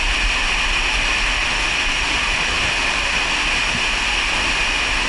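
Steady rush of running water that holds an even level throughout.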